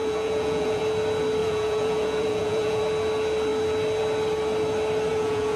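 Restored 1970 vacuum cleaner running steadily: a constant motor whine over a rush of air.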